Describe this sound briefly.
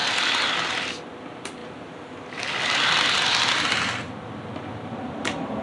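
Model diesel locomotive running around the layout track.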